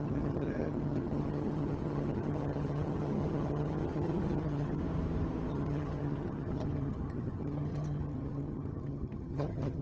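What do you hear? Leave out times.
Rally car engine heard from inside the cabin, pulling hard through the gears with a change in pitch at each shift.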